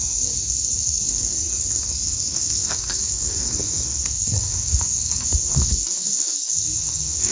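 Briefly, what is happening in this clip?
Steady, high-pitched chorus of summer insects droning without a break.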